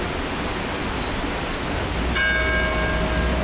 Soundscapes > Urban
250710 20h30 Esperaza Bell Quai Jean Jaurès
Subject : Recording the church bells from Quai Jean Jeaurès. The bells ring one time at the half hour. Sennheiser MKE600 with stock windcover P48, no filter. Weather : Clear sky, little wind. Processing : Trimmed in Audacity.